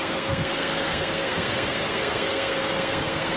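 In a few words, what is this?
boat motor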